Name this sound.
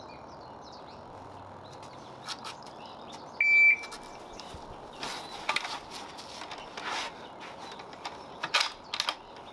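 rifle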